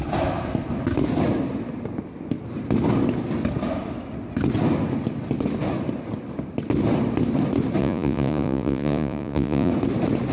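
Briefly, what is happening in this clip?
Fireworks display with aerial shells bursting and ground fountains firing in a dense, continuous barrage of bangs and crackling.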